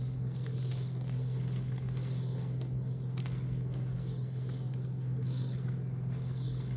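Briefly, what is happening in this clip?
Hands crushing and crumbling soft homemade gym chalk blocks into powder.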